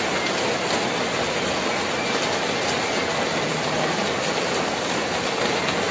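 Steady rainfall hissing on the pavement and hard surfaces.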